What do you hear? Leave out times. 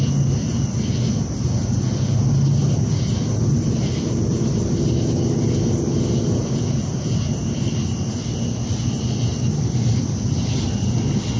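Crickets chirping in a steady night chorus, with a faint low rumble underneath.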